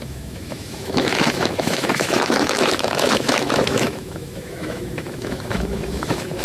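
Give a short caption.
Plastic packaging and sweet wrappers crinkling as small wrapped sweets and nuts are taken out by hand and set down.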